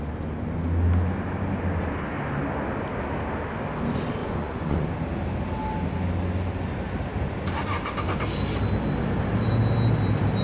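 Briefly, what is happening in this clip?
A diesel engine running low and steady.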